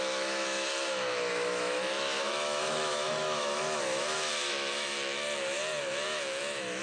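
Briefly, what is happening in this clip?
The small-block V8 engine of a mini modified pulling tractor runs at full throttle as it pulls the sled. Its pitch wavers up and down as the revs rise and fall under load.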